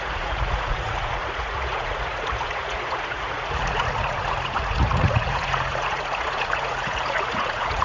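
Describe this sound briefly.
Shallow floodwater rushing and churning steadily.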